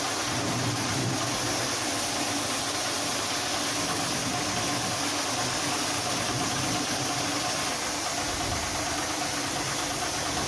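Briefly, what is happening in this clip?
Small petrol engine running steadily, driving a pressure washer, with the hiss of the water jet spraying.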